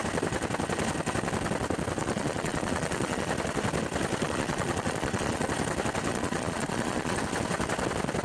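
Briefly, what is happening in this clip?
Steady, loud aircraft cabin noise in flight: a dense rush of engine and airflow with a rapid fine chop, heard from inside the aircraft.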